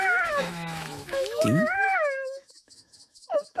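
A high, wavering whimpering cry, like a small dog's, in a puppet character's voice; it is the cry of someone shut in behind a door he cannot open. It rises and falls over about two and a half seconds, then stops.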